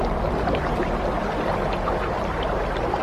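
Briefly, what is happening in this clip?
Ambient meditation soundscape.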